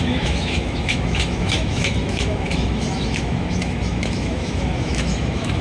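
Outdoor urban background noise: a steady low rumble with scattered short, sharp clicks and taps at irregular intervals.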